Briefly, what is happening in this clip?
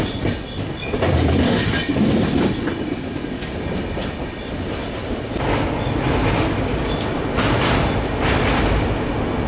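Express passenger train running at speed, heard from a coach doorway: steady rumble and wheels clattering over rail joints.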